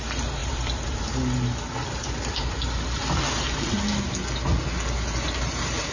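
Grated-potato pancake (gamjajeon) frying in oil in a non-stick pan: a steady, fairly quiet sizzle, with a couple of sharp clicks.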